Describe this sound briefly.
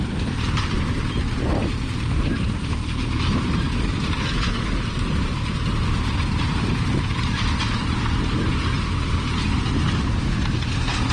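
A McCormick Deering grain binder running as it cuts wheat: a steady mechanical clatter over a constant low drone, with scattered short sharp clacks from the mechanism.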